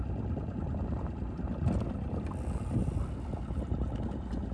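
A boat motor running steadily at slow speed, heard as a low rumble with wind and water noise. There is a single sharp click about four and a half seconds in.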